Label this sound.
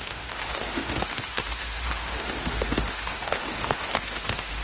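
falling water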